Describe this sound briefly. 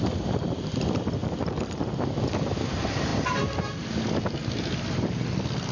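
Wind buffeting and traffic noise heard from a moving motorcycle.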